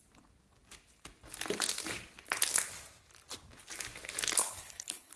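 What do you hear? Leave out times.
Hands squeezing and kneading clear slime full of glitter and beads: wet crackling and squishing in three bouts, with quieter pauses between.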